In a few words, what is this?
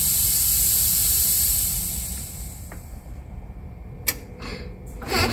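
gas hiss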